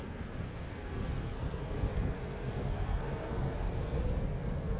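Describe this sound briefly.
Riding noise of a Brompton folding bicycle on a city road.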